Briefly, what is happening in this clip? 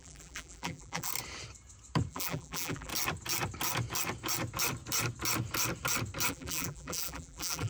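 Hand ratcheting driver with a socket clicking as it backs out a small bolt from the dashboard frame.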